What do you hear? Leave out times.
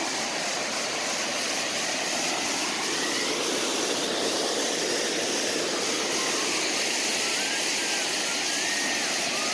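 Waterfall rushing over wide rock ledges into a creek swollen after rain: a steady, loud rush of falling water.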